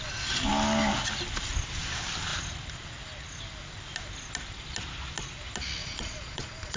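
Light, sharp taps on a bamboo stake, eight in a row at about two and a half a second, as it is knocked into the dirt with a wooden-handled tool. About half a second in there is a brief pitched call.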